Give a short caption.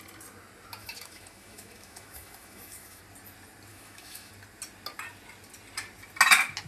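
Stainless-steel utensils clinking: a steel strainer and spoon tapping against a steel pot and bowl in a few scattered light clinks.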